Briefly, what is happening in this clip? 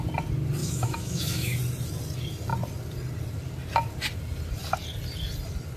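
Wooden spoon stirring freshly added meat through the gravy in a clay handi over a wood fire, with a low sizzle and scattered, irregular knocks of the spoon against the pot.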